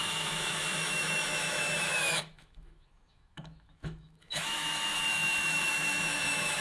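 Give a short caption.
Tacklife 20V cordless drill driving wood screws into lumber.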